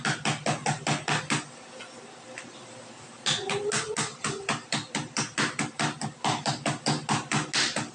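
Kitchen knife repeatedly striking a boneless chicken breast on a plastic cutting board, pounding the meat to tenderize and flatten it. There are two runs of rapid strikes at about five a second: a short burst, a pause of about two seconds, then a longer run.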